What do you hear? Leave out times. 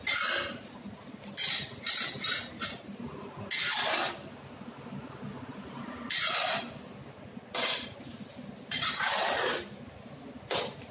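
Metal spatula scraping and clinking against a stainless-steel honeycomb wok as set egg is broken up and stirred.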